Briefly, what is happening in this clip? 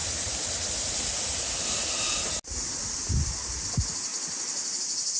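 A steady high-pitched chorus of insects chirring in the background, briefly broken off a few times. Scattered short knocks and taps from handling food and bowls sound over it.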